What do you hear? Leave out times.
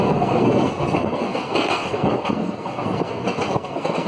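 A passenger train's wheels clattering over rail joints and points at speed, with irregular sharp clicks and knocks over a constant rushing of wind and running noise. Heard from an open coach doorway.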